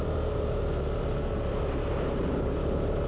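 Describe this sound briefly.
FPV drone's motors and propellers whirring steadily, their pitch drifting slightly up and down with throttle.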